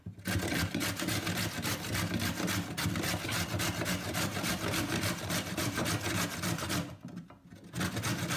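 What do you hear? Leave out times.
Carrot being grated on a stainless steel box grater: rapid, continuous rasping strokes, broken by a few brief pauses.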